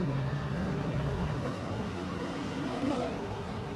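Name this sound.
engine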